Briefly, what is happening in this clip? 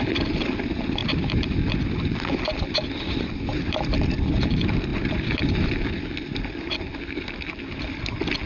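Mountain bike ridden over a snowy forest trail, heard from a camera mounted on the rider or bike: a continuous low rumble from the ride, with frequent sharp clicks and knocks as the bike rattles over bumps.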